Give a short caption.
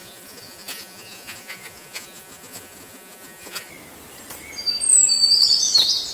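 Songbirds singing in short bursts.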